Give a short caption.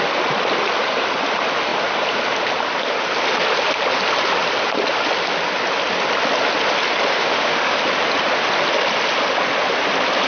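Shallow, rocky creek running over stones: a steady rush and babble of flowing water.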